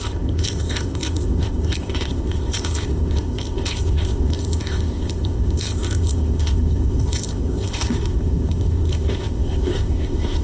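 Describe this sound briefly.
Close-up chewing and crunching of a smoked ball of edible Mandingo clay.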